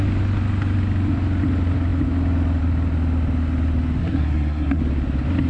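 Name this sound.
motorcycle engine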